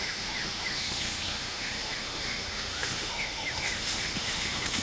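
Birds chirping: many short, falling whistled notes repeating throughout, over a steady hiss.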